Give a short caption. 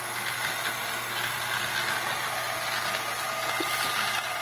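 KitchenAid stand mixer's motor running steadily, driving a Hario Slim conical burr coffee grinder through a right-angle drill attachment and chuck: a steady motor hum and whine over the gritty rattle of coffee beans being ground.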